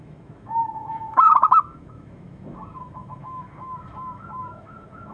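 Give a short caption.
Zebra dove cooing.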